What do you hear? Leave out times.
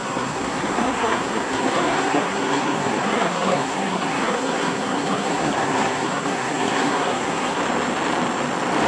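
Gas soldering torch burning with a steady rushing hiss as its flame heats a silver buckle to flow silver solder.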